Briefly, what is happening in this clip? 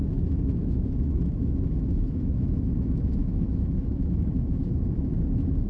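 Airliner jet engines at takeoff thrust with rushing air, heard from inside the passenger cabin as a loud, steady low rumble during the takeoff and initial climb.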